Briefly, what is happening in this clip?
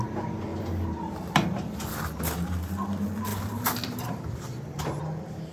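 Light metallic knocks and clinks from a wire fan guard and a bicycle wheel rim being handled.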